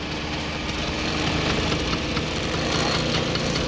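Small motor scooter engine running steadily as it is ridden along.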